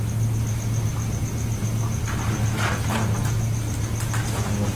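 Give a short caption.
A steady low hum that slowly grows louder, under a continuous high, rapidly pulsing trill like crickets.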